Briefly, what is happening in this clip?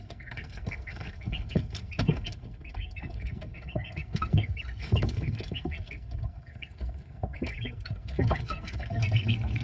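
Ducklings peeping continually in quick, high notes, with scattered taps and clicks as they feed and drink from the dishes.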